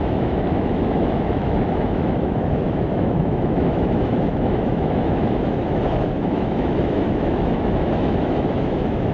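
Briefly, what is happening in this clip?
Loud, steady rush of airflow buffeting the microphone of a camera mounted on a hang glider in flight. It is a dense, low-heavy wind noise with no breaks.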